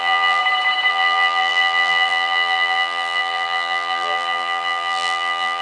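Dutch level-crossing (AOB) warning bells ringing with a fast, even, ringing tone while the boom barriers come down. The ringing drops in volume about three seconds in, once the barriers are down.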